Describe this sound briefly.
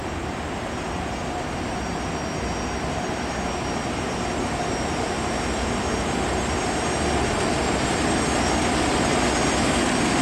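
FS E.656 electric locomotive running light past a station platform.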